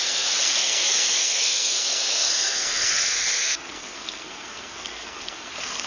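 Bone broth poured from a jug into a large pot of hot mutton masala: a steady splashing rush of water that stops abruptly about four seconds in, leaving a quieter sound, and the pouring picks up again near the end.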